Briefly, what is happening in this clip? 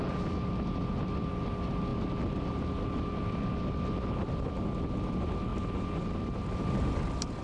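Outboard motor of a small fishing boat running at steady speed under way, with wind buffeting the microphone.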